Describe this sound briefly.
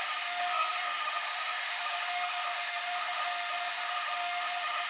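HP ProLiant DL380 G6 rack server's cooling fans running during boot: a steady whir with several high whining tones.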